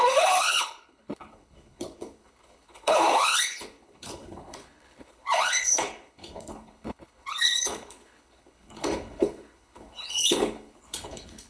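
A tight, long-seized Moen Roman tub faucet part squeaking as it is wrenched round in short turns with channel-lock pliers. About six sharp squeaks, each sliding in pitch, come a couple of seconds apart, with light clicks between.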